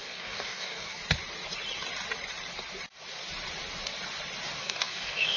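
Steady outdoor background hiss with a few faint ticks and taps, one about a second in and another about four and a half seconds in; the sound drops out sharply for an instant just past halfway.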